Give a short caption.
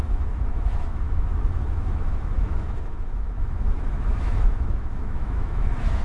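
Car driving along a road: a steady low rumble of engine and tyres, with a few faint swishes of traffic going by.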